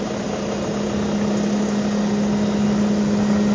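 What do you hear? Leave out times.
Heavy diesel road-construction machinery running with a steady droning hum.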